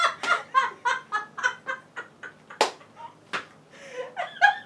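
Women laughing hard in quick, rhythmic bursts, with two sharp smacks about three seconds in.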